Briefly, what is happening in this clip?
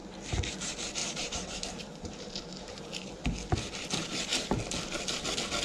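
A filleting knife sawing and scraping through the rib bones of a redfin perch fillet on a wooden cutting board: a faint rasping in runs of short strokes, with a few light knocks.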